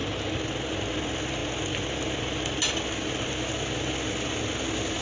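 Samosas deep-frying in hot oil in a frying pan: a steady sizzle and bubbling, with a sharp tap about two and a half seconds in as another samosa goes into the pan.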